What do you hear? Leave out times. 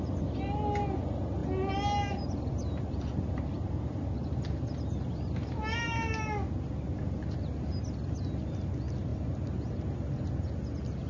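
A cat meows several times while its food is being set out.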